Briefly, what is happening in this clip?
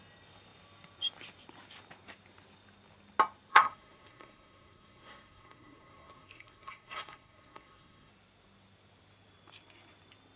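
An egg cracked against the rim of a dry frying pan.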